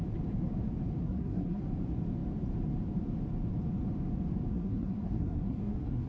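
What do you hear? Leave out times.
Steady cabin drone of a Boeing 777-300ER in cruise: engine and airflow noise from its GE90-115B engines, with a faint steady hum.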